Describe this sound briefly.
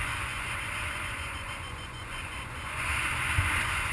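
Wind rushing over the microphone of a paraglider in flight.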